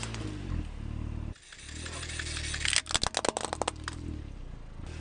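Car engine running slowly while a tyre rolls over small plastic toys, with a quick run of sharp cracks and crunches about two and a half seconds in as the plastic breaks under the wheel.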